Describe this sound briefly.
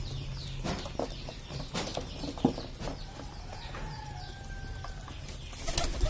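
Racing pigeons in a loft.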